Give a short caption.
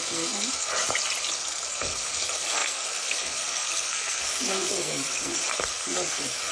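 Cumin seeds crackling and popping in hot oil in a steel pot.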